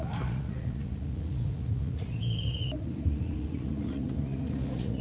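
Insect chirping in the background: a steady high buzz, with two short trills, one about halfway through and one at the end, over a low steady hum.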